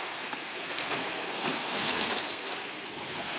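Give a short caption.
Small sea waves breaking and washing up a shingle beach.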